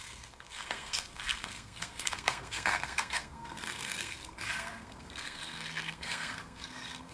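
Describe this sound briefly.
Scissors cutting a sheet of paper: a run of snips as the blades close, with the crisp rustle of the paper.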